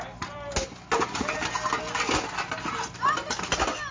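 Armoured sword fight: steel blades striking a buckler and armour in a fast, irregular run of metallic clanks and clashes.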